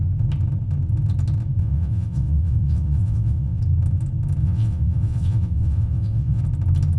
Sound effects > Objects / House appliances
Water dripping into the sink recorded with contact and seismic microphone
Water dripping into the sink recorded with a mix of contact and seismic sensors.